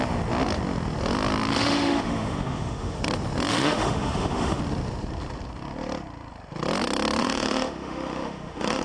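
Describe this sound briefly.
Motocross bike engine under a riding rider, revving up and down as the throttle is opened and closed through the track's hills and turns, with short rattles and buffets.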